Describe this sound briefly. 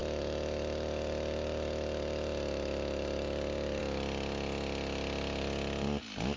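Stihl chainsaw's two-stroke engine being pull-started: a few short pulls, a pause.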